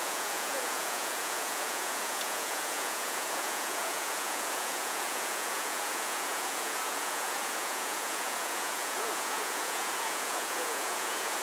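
Steady, loud rush of falling water from the 9/11 Memorial reflecting-pool waterfalls, with faint voices of people mixed in.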